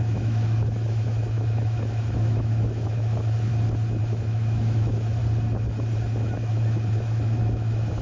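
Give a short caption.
Motorboat engine running steadily at speed under the load of towing an inflatable tube, a constant low hum, with wind buffeting the microphone and the rush of water in the wake.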